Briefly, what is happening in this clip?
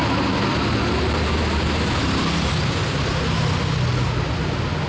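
Steady road traffic on a city street, with the low engine note of a passing bus and cars.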